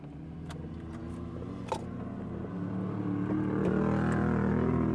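Engines of side-by-side UTVs driving past on a dirt trail, a steady engine note that grows louder as more of them come by. Two brief sharp clicks are heard about two and four seconds in.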